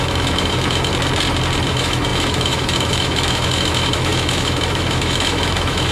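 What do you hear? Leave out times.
Scania CN270UB city bus's engine running and its road noise heard from inside the cabin as the bus drives on at a steady pace, a constant low hum.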